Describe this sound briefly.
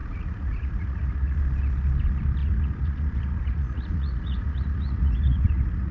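Small birds chirping repeatedly over a steady low rumble.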